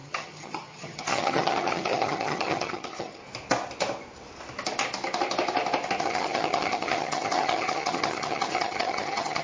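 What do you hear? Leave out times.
Fork beating a milky liquid mixture in a tall plastic measuring cup: a fast, steady clicking of metal against plastic.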